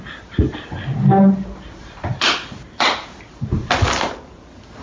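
Breathless, mostly silent laughter: a short voiced giggle about a second in, then two sharp gasping breaths about half a second apart and a longer wheezing breath.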